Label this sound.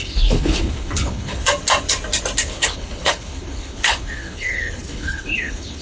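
oil can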